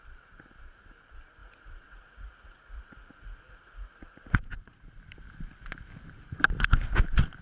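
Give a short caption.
Repeated knocks and rubbing against the camera, over a steady hiss of flowing river water.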